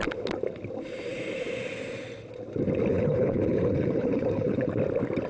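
Scuba regulator breathing underwater: a hissing inhale of about a second and a half, then a long rush of crackling exhaled bubbles.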